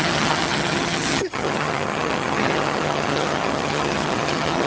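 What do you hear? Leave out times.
Steady rush of ocean surf on a sandy beach.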